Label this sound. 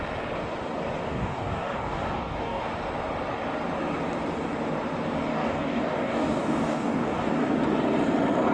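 helicopter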